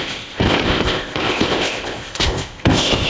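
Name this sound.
punching bag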